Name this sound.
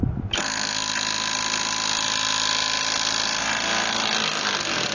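impact wrench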